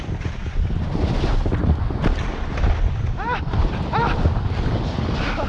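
Wind buffeting the camera microphone while skiing downhill, a heavy low rumble, with the skis scraping over the snow. Two brief pitched calls come about three and four seconds in.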